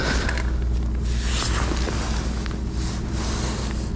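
Steady low rumble of wind on the microphone, with a few faint clicks.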